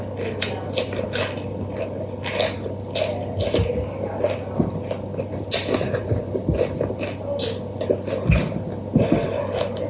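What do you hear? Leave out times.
A person chewing raw green bell pepper pieces, with irregular crisp crunches and small clicks throughout. A faint steady hum lies beneath.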